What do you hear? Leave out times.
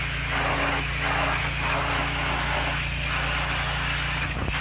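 A car-cleaning machine running steadily: a low motor hum under a loud rushing hiss, with the hum changing a few times.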